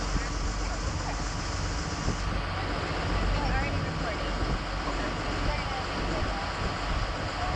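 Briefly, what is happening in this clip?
Parasail boat running under way: a steady engine rumble.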